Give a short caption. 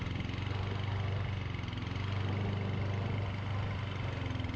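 Lawn-Boy Insight mower's Kohler XT7 single-cylinder engine being pull-started.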